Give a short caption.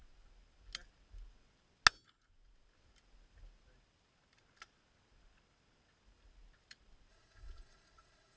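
Shotgun shots at driven grouse.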